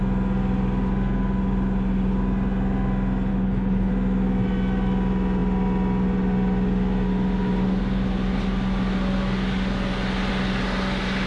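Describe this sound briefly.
John Deere 2038R compact tractor's three-cylinder diesel engine running steadily, heard from inside the cab, just come up to working temperature.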